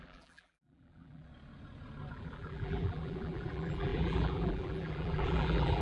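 Land Rover Discovery engine running at low revs as it crawls through deep mud ruts, fading in after a brief silence about a second in.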